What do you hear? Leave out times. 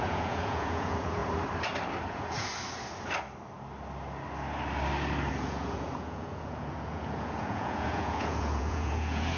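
Caterpillar 320L excavator's diesel engine running under load while it digs and dumps earth, its note rising and falling as the boom and bucket move. Several sharp knocks stand out over the engine.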